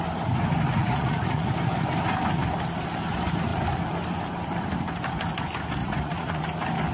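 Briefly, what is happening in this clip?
Tracked stump grinder running steadily under load as its spinning toothed cutter wheel grinds a tree stump into soil and wood chips, with a grinding hiss over the engine. The engine note dips briefly a few times and recovers.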